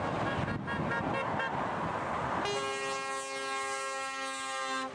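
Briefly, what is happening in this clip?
Convoy of lorries and cars passing on a dual carriageway, engines and tyres running steadily, with trucks' air horns sounding.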